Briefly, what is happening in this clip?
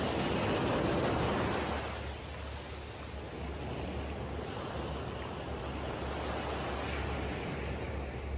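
Small sea waves breaking and washing up a sandy beach at the water's edge.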